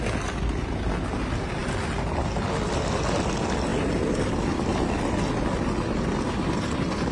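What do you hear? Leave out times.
Street traffic noise from cars idling and creeping in a jam, a steady low rumble with no single loud event.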